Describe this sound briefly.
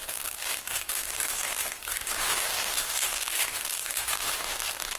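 Plastic packaging crinkling and crackling as a bundle of small bagged diamond-painting drills is handled and pulled open, a steady run of quick crackles.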